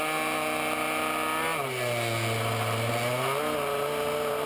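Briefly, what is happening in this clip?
Minimoto's small two-stroke engine running hard on track: its pitch drops several times as the throttle closes for corners and climbs again on acceleration, with long stretches held at high revs.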